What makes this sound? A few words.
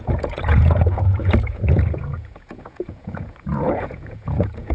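water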